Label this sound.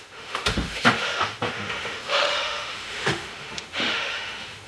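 slaps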